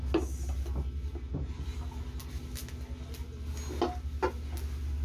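Plastic and bubble-wrap packaging rustling as aluminium cookware is unwrapped, with a few sharp knocks, the loudest about three and a half seconds in. A steady low hum runs underneath.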